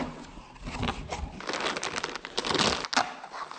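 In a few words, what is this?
plastic bag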